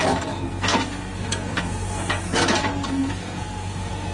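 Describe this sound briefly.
JCB 3DX backhoe loader's diesel engine running steadily.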